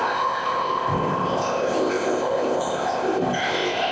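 A handball bouncing on the wooden floor of a large sports hall during play, with voices carrying through the hall.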